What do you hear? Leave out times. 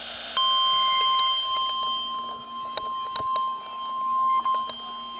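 Midland weather alert radio sounding the steady, loud NOAA Weather Radio warning alarm tone.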